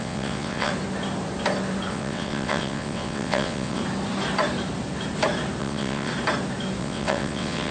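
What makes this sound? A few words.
clock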